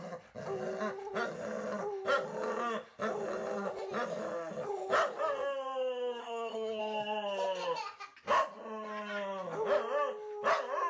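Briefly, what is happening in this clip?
Golden retriever howling with a man howling along.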